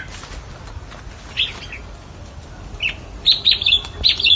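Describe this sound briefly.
Red-whiskered bulbul chirping.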